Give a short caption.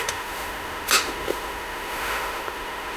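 A plastic bottle of pearl black airbrush paint being shaken hard.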